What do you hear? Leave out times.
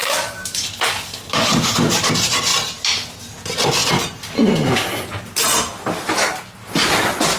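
Metal putty knife scraping loose, powdery filler and peeling paint off a plasterboard ceiling where the paper joint tape has come away, in short irregular strokes.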